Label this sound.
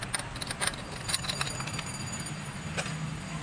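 metal tools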